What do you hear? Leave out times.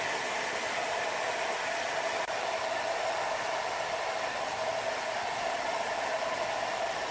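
Horizontal band sawmill blade cutting through a large log: a steady hum over an even rush of sawing noise.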